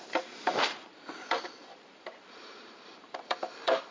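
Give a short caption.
Irregular clicks, taps and light knocks of a toy container trailer being handled by hand and its hinged rear door swung open, with soft rubbing between them.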